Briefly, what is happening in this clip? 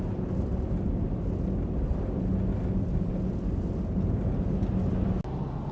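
Cabin sound of a Volkswagen Atlas SUV driving along a snow-covered road: a steady engine drone with tyre and road noise.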